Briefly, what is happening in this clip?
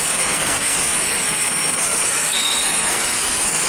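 CNC plasma torch cutting steel plate: a steady, loud hiss of the arc and gas jet, with a faint high whine.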